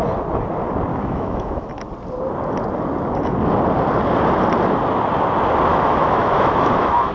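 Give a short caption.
Wind rushing and buffeting over an action camera's microphone as a tandem paraglider flies.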